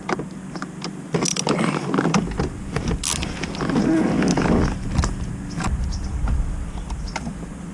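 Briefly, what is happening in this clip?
Hands and tools working at a steering wheel while the driver's airbag module is unbolted and pulled free: two sharp clicks over a low steady hum.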